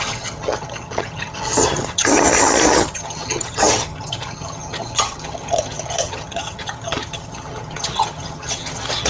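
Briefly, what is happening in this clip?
Close-miked eating of noodles and fried dishes: chewing, with small clicks of chopsticks against plates.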